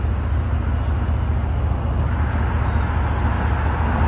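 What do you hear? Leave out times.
A passing vehicle.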